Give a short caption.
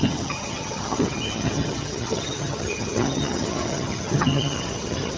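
Steady high-pitched chorus of crickets and other insects from the forest.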